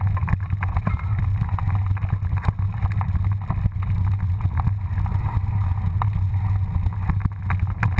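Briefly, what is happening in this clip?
Mountain bike riding down a bumpy dirt trail, heard from a camera on the bike: a constant low rumble of wind and vibration on the microphone, with continual rattles and knocks as the bike jolts over the ground.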